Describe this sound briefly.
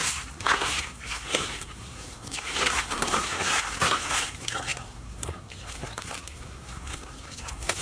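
Bare feet squelching and sloshing in soft wet mud and shallow muddy water, in irregular steps.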